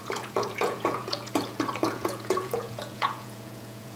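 Chicken broth glugging out of a carton spout into a glass measuring cup, about four glugs a second, stopping a little after three seconds in as the carton is tipped back.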